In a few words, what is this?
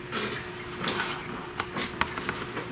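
toy truck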